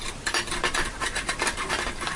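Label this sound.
tool handling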